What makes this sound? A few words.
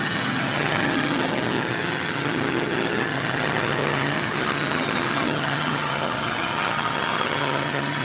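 car engine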